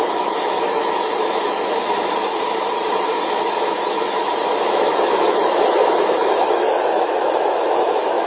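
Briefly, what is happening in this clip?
T-72 tank's V-12 diesel engine and running gear, heard as a harsh, hissy, thin-sounding noise on low-fidelity recording as the tank drives through snow and ice.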